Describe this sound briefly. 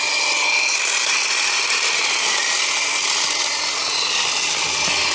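Makita 18 V cordless hedge trimmer running with a steady high whine as its blades cut through brush and vines.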